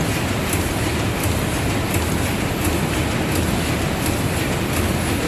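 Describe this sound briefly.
Steady rumble of the Woudagemaal's steam pumping engines running in the engine hall.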